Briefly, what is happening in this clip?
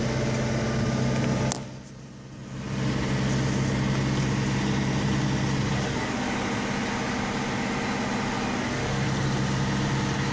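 John Deere 6320 tractor's diesel engine running as it drives a Normand inverted snowblower through deep drifted snow, heard from the cab.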